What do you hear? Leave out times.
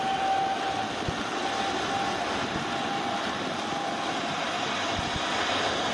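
Boeing 787-8 jet engines at takeoff power.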